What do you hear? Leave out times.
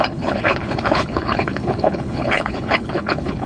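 Close-up eating sounds of birria tacos being bitten and chewed.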